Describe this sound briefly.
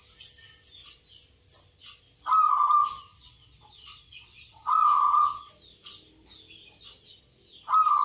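Zebra dove (perkutut) cooing.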